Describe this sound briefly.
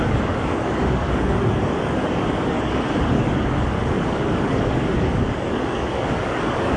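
Loud, steady rush of a waterfall pouring into a rock plunge pool close below.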